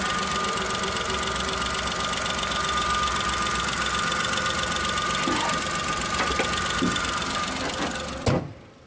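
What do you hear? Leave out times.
Three-cylinder petrol engine of a 2009 GM Matiz idling steadily with the bonnet open.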